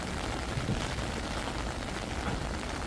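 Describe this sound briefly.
Steady rain falling, an even hiss throughout.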